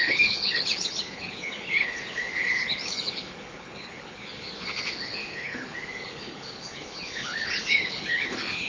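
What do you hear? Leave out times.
Small birds singing and chirping in the bushes, many short twittering calls overlapping throughout.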